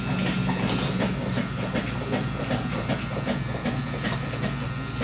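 BaBylissPRO FX3 electric hair clipper running with a steady low buzz, its blade cutting through hair with quick, irregular ticking.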